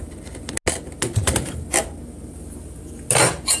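Cutlery clinking and scraping against a metal baking pan: a few light taps, then a louder clatter about three seconds in.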